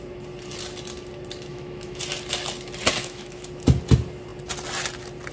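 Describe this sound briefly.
Clear plastic packaging bags crinkling and rustling as pieces of butter bar are handled and slid into them, with a few sharper knocks along the way. A steady low hum runs underneath.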